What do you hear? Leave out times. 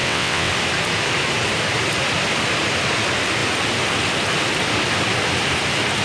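Heavy cloudburst rain falling, a loud, steady rush of hiss.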